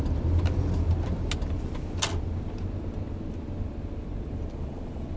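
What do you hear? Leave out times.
Low, steady rumble of a car's engine and tyres heard from inside while it drives along a city street.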